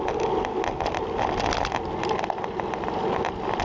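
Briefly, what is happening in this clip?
Road bike rolling at speed on asphalt in a race pack, heard through a handlebar-mounted action camera: steady tyre and wind noise with a constant hum, broken by frequent small knocks and rattles from road vibration.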